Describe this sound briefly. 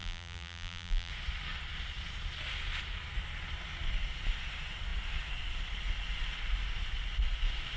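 Oxy-fuel cutting torch hissing as its cutting jet burns through 20 mm steel plate.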